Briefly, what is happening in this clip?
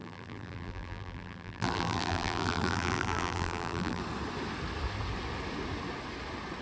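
Water surging and splashing around Toyota four-wheel drives wading a deep river crossing, with the engine running low under the wash.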